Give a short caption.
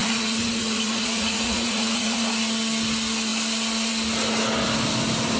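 Water jet cutter (2003 Waterjet WF 1630 CNC) cutting: the high-pressure jet hisses steadily over a steady hum.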